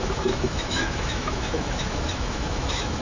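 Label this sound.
ticking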